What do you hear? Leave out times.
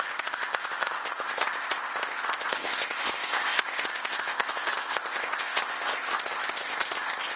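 Audience applauding.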